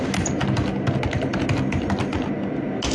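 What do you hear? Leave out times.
Typing on a keyboard: irregular runs of key clicks broken by short pauses, over a steady low hum.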